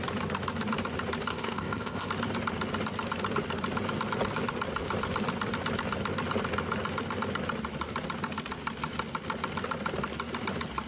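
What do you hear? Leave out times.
Gardena push leaf collector rolling over a lawn, its wheel-driven brush roller spinning with a fast, steady rattle as it sweeps wet leaves into the basket.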